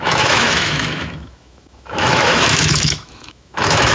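A motorised toy train engine whirring and clattering along plastic track in bursts of about a second each, with short silences between. There are two bursts, and a third starts near the end.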